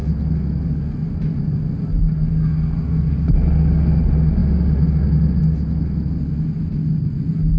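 A steady, loud low drone with a humming tone and a thin high whine held over it, a machine-like rumble with no break.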